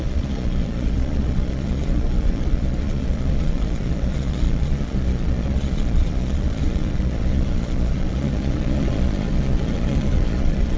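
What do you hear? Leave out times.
Steady low rumble of a car on the move: engine and road noise, even throughout.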